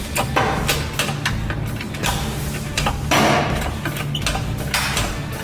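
Irregular metal clicks and knocks, with one louder knock about three seconds in, as a bearing driver is worked against the wheel bearing seated in a steering knuckle.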